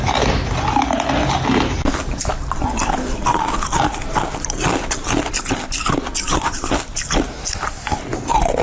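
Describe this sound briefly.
Close-miked crunching and chewing of frozen jelly: many quick, irregular crisp crunches as the icy pieces are bitten and chewed.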